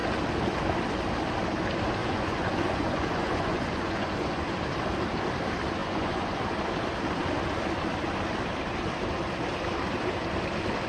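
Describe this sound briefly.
Rushing water of a forest stream, a steady even roar.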